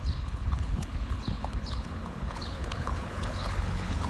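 Horse's hoofbeats, a run of clip-clops over a steady low rumble.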